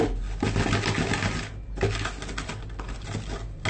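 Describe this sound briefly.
Fried pestiños being rolled and rubbed by hand in sugar inside a plastic tub: a gritty rustling and scraping of sugar grains against pastry and plastic, coming in several bursts.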